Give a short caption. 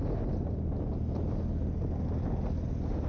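Cruiser motorcycle's engine running steadily at highway cruising speed, with wind noise on the handlebar-mounted microphone.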